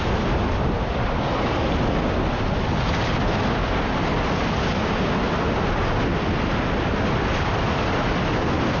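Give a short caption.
A river in major flood pours over a low-head dam, with turbulent white water churning right at the microphone in a steady, loud rush.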